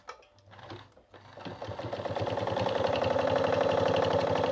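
Anker RZ sewing machine sewing a straight stitch at its longest stitch length: a fast, even clatter of the needle mechanism that starts about one and a half seconds in, picks up speed and then runs steadily.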